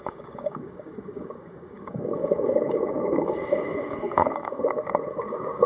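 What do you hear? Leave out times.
Scuba diver breathing through a regulator underwater.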